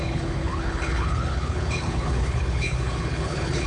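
Metra commuter train's diesel locomotive passing close, a loud steady low engine rumble with rail noise.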